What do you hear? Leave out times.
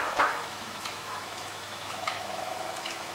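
Chopsticks and spoons clinking and knocking against bowls and a metal pan while people eat.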